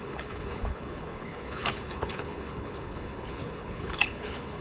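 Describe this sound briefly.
Pages of a glossy photobook being turned by hand: a few short paper rustles and flicks.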